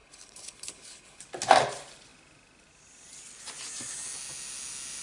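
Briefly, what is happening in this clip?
Steel cuticle nippers snipping at a stubborn corner of cuticle: a few sharp clicks.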